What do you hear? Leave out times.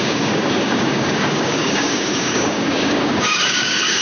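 Freight cars rolling past close by: a steady loud rumble of steel wheels on the rails, with clacking over the rail joints. High-pitched wheel squeal comes and goes several times.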